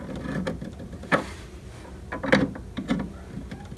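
Light plastic clicks and taps as a plastic dungeon gate is worked into place in a toy playset: a few short, faint clicks, one about a second in and a small cluster in the middle.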